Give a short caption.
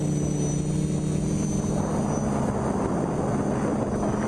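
Electric motors and propellers of an FPV drone in flight, picked up by its onboard GoPro: a steady buzzing hum with a thin high whine above it, its pitch shifting slightly with throttle.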